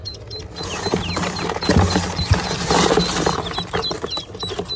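Newly hatched Pekin ducklings peeping in short, high, repeated calls. From about a second in until past the middle, a louder rustling with clicks and knocks from handling covers them, then the peeping comes back clearly near the end.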